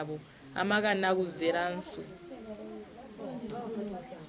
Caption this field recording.
...we are in the Lwiindi grounds meeting two local women groups, the Tusumpuke Saving group and the Nsenka Women’s Club. Mary Mwakoi introduced us to the women; Monica and Patience from Zongwe FM are making recordings for our upcoming live shows. The women present their projects and products; Claudia has brought greetings from the Zubo women across Lake Kariba, and a clash bag woven of Ilala Palm by the Binga women to introduce some of Zubo’s projects… here, one of the women from Nsenka responds with the wish that Zubo’s women should come for a visit across the Zambezi and teach them how to weave such bags…